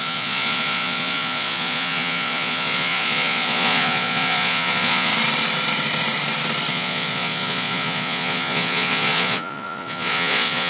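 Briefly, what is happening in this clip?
A turning tool cutting the outside of a large monkey puzzle wood blank spinning on a lathe: a steady hiss and scrape of shavings peeling off the wood, with three short breaks where the tool lifts from the wood.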